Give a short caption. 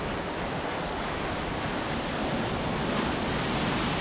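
Pacific Ocean surf washing into a rocky canyon.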